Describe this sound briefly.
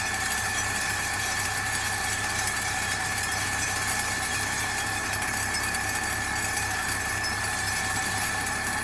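Pile-driving rig running steadily: the drone of the hydraulic vibratory pile hammer and the crane's diesel engine, with a constant high whine.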